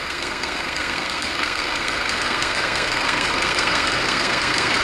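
Steady hiss of an old film soundtrack, swelling gradually louder, with faint rapid ticking over it.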